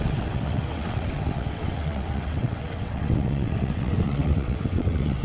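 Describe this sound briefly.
HIRA combine harvester running while cutting wheat, a loud steady mechanical drone.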